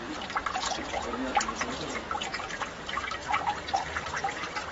Milano, Italy - rain collected in the hole
rain in a quiet street collected in a manhole
10 November 2012